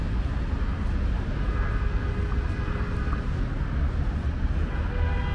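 City road traffic with a steady low rumble. A vehicle horn starts sounding about four and a half seconds in and is held.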